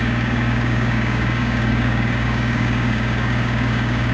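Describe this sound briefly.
Compact loader tractor's engine running at a steady speed as the tractor drives along, an even low hum that holds the same pitch throughout.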